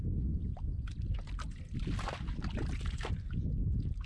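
Muddy water sloshing and splashing as hands and a small basket scoop through a shallow mud pool, with a few sharper wet splashes about two and three seconds in.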